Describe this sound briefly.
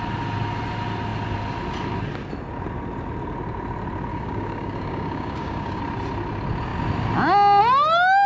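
Fire pumper's engine running under a steady high tone.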